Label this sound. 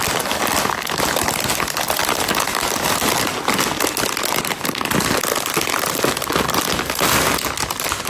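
snack bag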